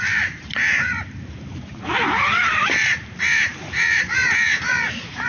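Crows cawing over and over, harsh calls coming in quick runs, with a single sharp click just under a second in.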